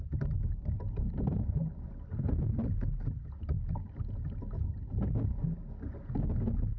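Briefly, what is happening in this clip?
Water rushing and splashing along the hull of an Edon TS515 sculling boat as it is rowed steadily, surging with each stroke, with wind buffeting the microphone.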